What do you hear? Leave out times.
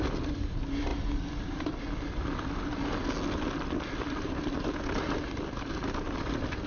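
Mountain bike descending a dirt road and rocky singletrack: wind rushing over the bike-mounted camera's microphone, tyres crunching on gravel and the bike rattling over rocks.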